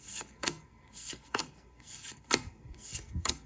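Pokémon trading cards being flipped through by hand, each card slid off the front of the stack and tucked behind the others with a short crisp snap, several times, roughly every half second to a second.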